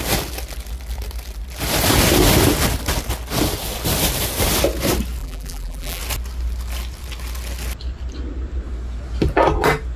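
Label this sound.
plastic bag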